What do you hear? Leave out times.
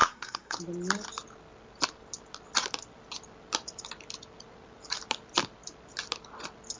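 Tarot cards shuffled and laid out by hand.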